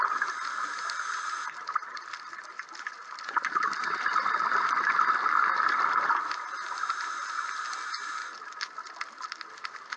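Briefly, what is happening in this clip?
Scuba diver breathing through a regulator underwater.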